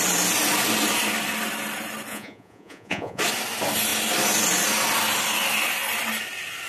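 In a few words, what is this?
electric planer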